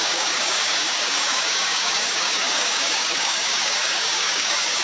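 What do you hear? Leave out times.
Steady rushing of flowing water: an even, unbroken hiss with no change in level.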